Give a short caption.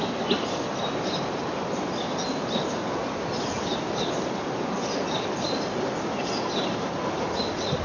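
Small birds chirping in short, high, scattered notes over a steady faint outdoor hiss.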